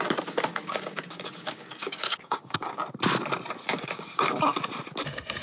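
Scissors cutting through a cardboard toy box, then the box being handled and opened: irregular clicks, snips and crackles of card, with a longer rustle of cardboard sliding near the end as the inner tray is pulled out.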